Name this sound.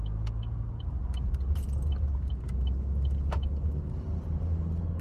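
car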